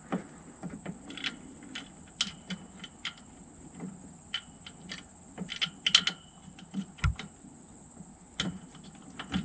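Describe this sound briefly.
Scattered clicks, taps and small knocks of plastic and metal parts as hands fit a new turn signal switch onto a semi truck's bare steering column.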